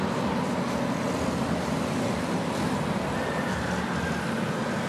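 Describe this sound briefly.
Small engines of a pack of junior racing karts running hard together as the karts lap past, a steady continuous din.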